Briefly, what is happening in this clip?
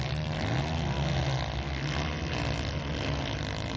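Motocross bikes racing past, their engines revving hard with pitch sweeping up and down as the riders accelerate and back off around the track.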